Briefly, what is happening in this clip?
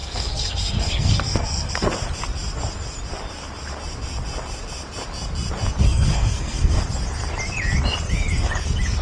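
Steady pulsing chorus of cicadas in the pines, with a few short bird chirps and footsteps on a dirt path.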